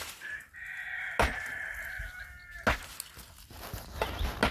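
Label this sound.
hammer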